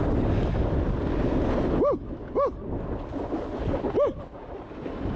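Wind rushing over the microphone while snowboarding, broken by three short, loud pitched chirps that rise and fall, two close together about two seconds in and one about four seconds in.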